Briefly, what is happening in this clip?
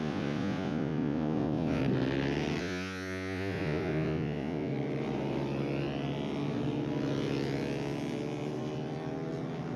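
Several racing motorcycles, a two-stroke Kawasaki Ninja among them, revving hard past one after another.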